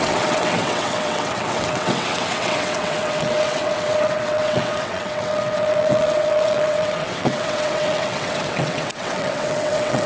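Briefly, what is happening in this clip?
Rain and wind noise on a vehicle in a thunderstorm.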